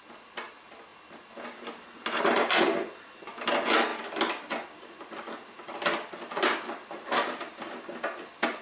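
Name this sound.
tools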